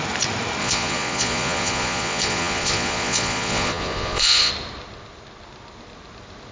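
Small metal clicks, about two a second, from a gold Christian Dior gas lighter's metal parts being handled, then one much louder, sharp metallic click with a brief ring about four seconds in.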